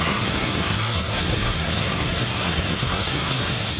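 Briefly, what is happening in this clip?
Riding in an auto-rickshaw through city traffic: the rickshaw's engine runs steadily under a constant din of traffic, while vehicle horns beep now and then, high and short, several times.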